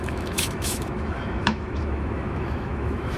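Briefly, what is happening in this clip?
Steady low background rumble, with a few short rustles and clicks from a microfiber towel being handled around the exhaust tip.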